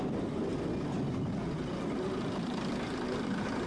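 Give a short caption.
British Rail Class 101 diesel multiple unit passing close by, its diesel engines running steadily over the rumble of its wheels on the track.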